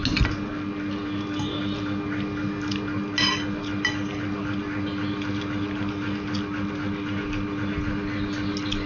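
Eating sounds: a metal spoon and fork clinking and scraping against a plate of rice, with a few sharp clinks (one ringing briefly near the middle), and chewing, over a steady background hum.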